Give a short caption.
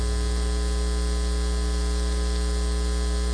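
Steady electrical mains hum with its stack of harmonics, coming through the broadcast's sound system while no one is at the microphone.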